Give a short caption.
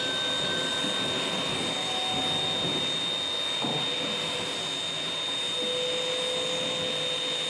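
Standing K-36 narrow-gauge steam locomotive hissing steadily at rest.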